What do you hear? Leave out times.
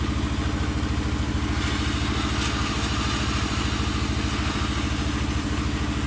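Sawmill band saw running with a steady, engine-like hum.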